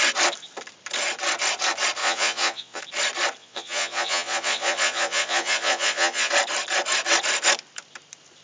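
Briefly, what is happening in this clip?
Hand saw cutting through a hickory hatchet handle. It starts with slow, light strokes.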